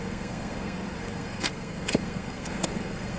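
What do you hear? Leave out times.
A handful of light, separate clicks and taps as small metal connector pins and hand tools are handled on a metal plate, over a faint steady hum.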